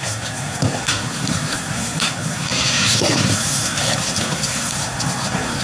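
Handling noise of a phone's housing being worked into place by fingers. There are a few small sharp clicks about one and two seconds in, and a brief scraping rustle around three seconds.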